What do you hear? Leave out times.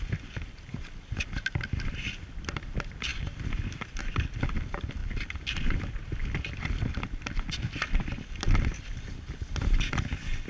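Footsteps in stiff ski boots crunching irregularly through snow and slush, over a low rumble on the microphone.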